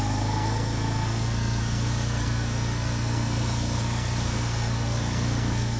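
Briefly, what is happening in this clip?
Yamaha ATV engine running steadily while under way.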